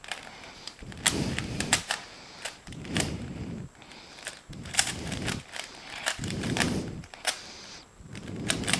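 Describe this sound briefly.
3x3 Rubik's cube being turned fast in a speedsolve: rapid runs of plastic clicking and clacking as the layers snap round, in clusters with brief pauses between them.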